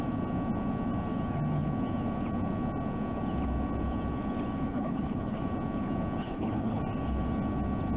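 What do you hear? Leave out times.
Steady low rumble of background noise, with a constant thin electrical whine over it, picked up by a nest camera's microphone.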